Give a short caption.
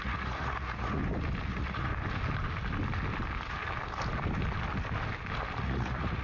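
Wind noise buffeting a handlebar-mounted GoPro's microphone as a fatbike rolls along a loose gravel track. Through it come the fat tyres crunching over the gravel and scattered small clicks and rattles.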